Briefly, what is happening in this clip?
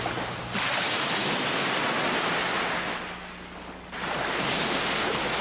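Ocean surf breaking and washing up a sandy beach.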